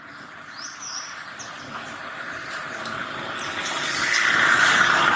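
Outdoor ambience: small birds give short rising chirps, then a steady rushing noise swells to its loudest about four and a half seconds in and begins to ease.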